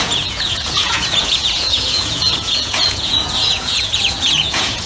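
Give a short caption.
A group of Pekin ducklings peeping continuously in a high, dense chorus.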